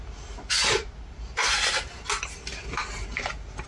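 Parts of a Tokyo Marui MWS gas-blowback airsoft rifle being handled as the upper and lower receivers are closed together: a couple of short, faint scrapes, then several small clicks.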